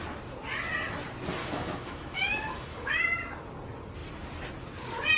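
Domestic cat meowing repeatedly: four short meows that rise and fall in pitch, the first faint and the last, near the end, the loudest.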